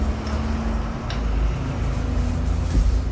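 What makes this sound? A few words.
rumble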